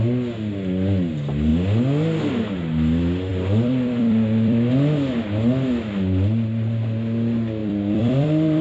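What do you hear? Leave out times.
Side-by-side UTV engine revved up and down again and again as it works its way through a rock-crawling obstacle.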